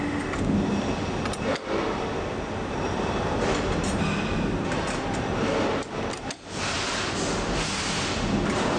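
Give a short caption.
Metalworking press machinery running loudly and steadily.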